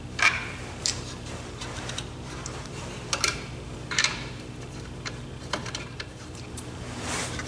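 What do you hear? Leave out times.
Irregular plastic clicks and short scrapes of a Garmin Echomap chart plotter being worked and seated into its handlebar mount bracket, over a faint steady hum.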